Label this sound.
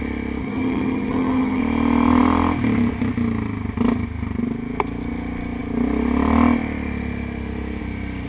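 ATV engine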